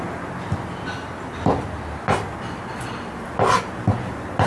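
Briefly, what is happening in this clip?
Kitchen knife slicing the skin off a kiwi fruit on a wooden cutting board.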